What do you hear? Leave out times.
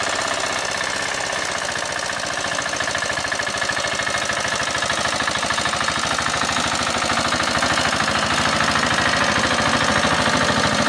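Engine of a BUV, a homemade basic utility vehicle, running steadily as the vehicle is driven off carrying a load of sand.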